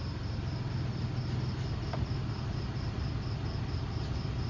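Perodua Viva's three-cylinder engine idling steadily with the air-conditioning switched on. The idle holds under the air-conditioning load instead of sagging toward 500 rpm, a sign that the freshly serviced idle control valve is raising the idle as it should. A faint, fast, high-pitched pulsing chirp runs over it.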